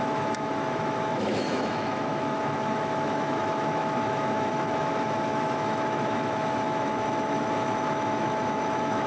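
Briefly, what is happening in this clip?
Large CNC portal milling machine running under power: a steady mechanical hum with several steady whines.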